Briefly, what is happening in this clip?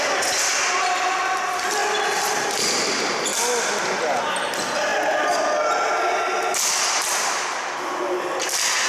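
Ball hockey play echoing in an arena: repeated clacks and knocks of sticks and the ball on the concrete floor and boards.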